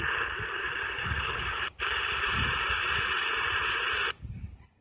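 Static hiss from a Grundig G2 Reporter shortwave radio's speaker on an empty channel around 16.25 MHz, with irregular low thumps underneath. The hiss drops out for a moment about two seconds in as the frequency is stepped, then cuts off suddenly just after four seconds, leaving near silence.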